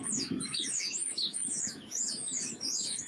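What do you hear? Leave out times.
Small songbirds chirping and twittering: a dense, unbroken stream of short, high notes from many birds at once.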